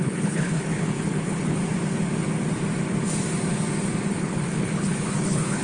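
Automatic tunnel car wash running: a steady low rumble of the wash machinery, spinning cloth brushes and water spray, stepping up slightly just after the start.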